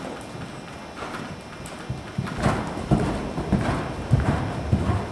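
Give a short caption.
Hanoverian mare's hoofbeats on sand arena footing.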